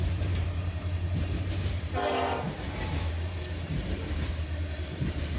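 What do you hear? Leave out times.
BNSF diesel freight locomotive's air horn sounding three blasts as the train passes.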